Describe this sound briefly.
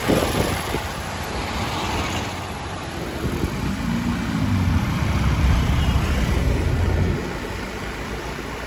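Road traffic noise with vehicle horns honking.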